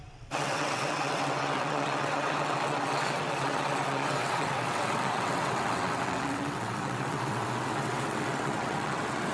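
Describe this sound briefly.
Diesel railcar's engine running loudly with a steady low drone as the car pulls away along the track.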